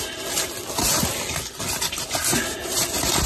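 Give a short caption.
Irregular light taps, knocks and rustling as a freshly landed whitefish is handled on the ice, with a few sharper knocks scattered through.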